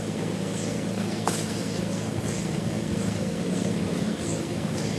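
An engine idling steadily in the distance, with small birds giving short high chirps every second or so.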